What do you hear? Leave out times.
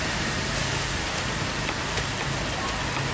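Steady outdoor background noise with a low hum, like vehicle traffic, and a few faint clicks scattered through it.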